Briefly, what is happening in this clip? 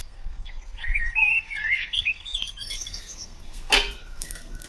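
Rice-flour batter sizzling in a hot cast-iron chitoi pitha pan.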